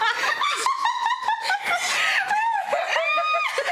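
A person laughing hard in rapid, high-pitched bursts, with a brief held squeal about three seconds in.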